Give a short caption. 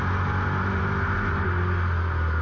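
602 Sportsman modified's crate small-block V8 heard from inside the cockpit at race speed.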